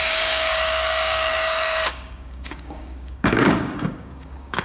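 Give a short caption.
Hitachi 12V cordless impact wrench running free with no load, a steady motor whine.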